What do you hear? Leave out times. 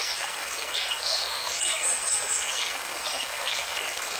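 A small stream running steadily over rocks.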